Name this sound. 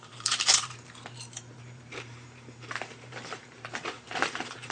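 potato chip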